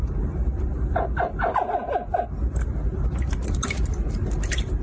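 Hatchling crocodiles chirping: a run of short calls that each drop in pitch, several overlapping, from about one to two and a half seconds in, over a steady low hum. A few light scratchy clicks come near the end.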